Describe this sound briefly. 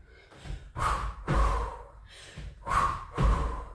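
Trainers landing on an exercise mat over a wooden floor during repeated jumps.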